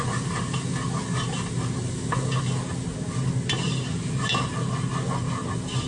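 Wooden spoon stirring onions frying in oil in a pot, with steady sizzling and three sharp knocks of the spoon against the pot, the last the loudest. The steady hum of an air fryer running lies beneath.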